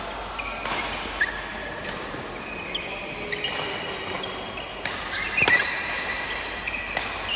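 Badminton rally on an indoor court: a string of sharp racket hits on the shuttlecock, the loudest about five and a half seconds in, with short high squeaks of shoes on the court floor between them.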